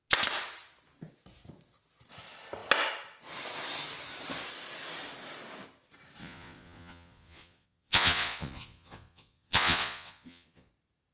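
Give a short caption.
Pneumatic brad nailer firing 1.5-inch nails to tack a glued poplar frame together: six sharp shots in two groups of three.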